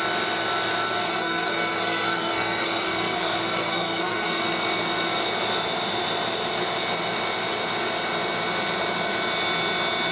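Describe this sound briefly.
CNC mill's brushless DC spindle motor running and an end mill cutting 6061 aluminium under coolant: a steady whine with cutting noise.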